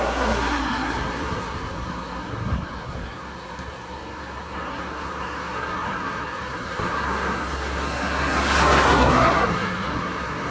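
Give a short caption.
Street traffic: cars passing one after another over a steady low rumble, each rising and fading away.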